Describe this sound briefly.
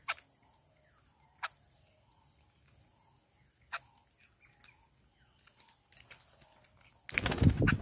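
Birds feeding on a hard ledge: a few isolated sharp pecking taps.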